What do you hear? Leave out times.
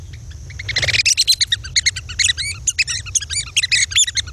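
Red-cockaded woodpecker calls: a few single sharp notes.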